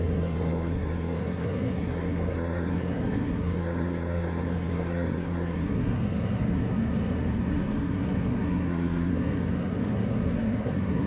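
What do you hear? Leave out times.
Ventrac 4500Z articulating tractor's Kubota gasoline engine running steadily under load while its front-mounted Tough Cut deck mows tall grass and brush.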